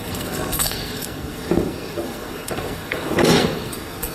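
A spoon stirring sugar syrup in a pot, giving a few scattered light knocks against the pot, with one louder clunk about three and a half seconds in.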